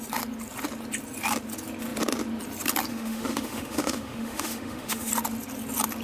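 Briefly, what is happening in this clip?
Metal spoon stirring and scooping through ice cubes in a ceramic bowl.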